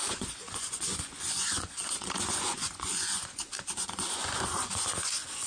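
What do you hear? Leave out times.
Sheet of copy paper being folded and creased by fingers against a tabletop.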